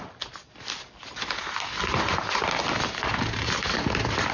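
Cross-stitch kit's plastic packaging bag crinkling as the instruction sheet and pattern are slid out by hand: a dense run of small crackles that starts about a second in.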